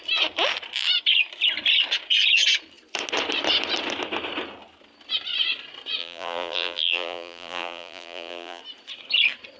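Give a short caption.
Caged lovebirds chirping in many short, sharp calls.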